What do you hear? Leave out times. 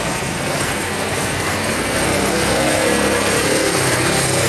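Street traffic.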